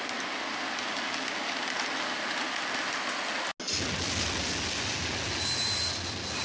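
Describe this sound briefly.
Film sound of a wooden railway bridge being blown up with a train on it.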